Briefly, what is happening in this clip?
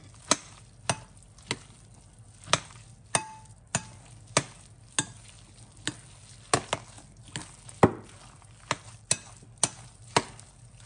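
Gloved hands kneading and mixing a moist filling of glass noodles, mushrooms and herbs in a glass bowl.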